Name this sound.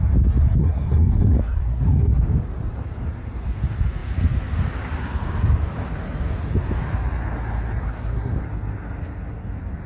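wind noise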